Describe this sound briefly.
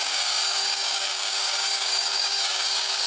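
Angle grinder running steadily at full speed with a constant high whine, its disc grinding down excess soft solder on an old double-barrelled shotgun's breech.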